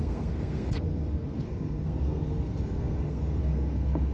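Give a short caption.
Steady low rumble of a Long Island Rail Road train hauled by a DM30AC locomotive, heard from aboard while riding.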